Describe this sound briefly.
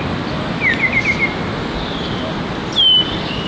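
Baltimore oriole calling.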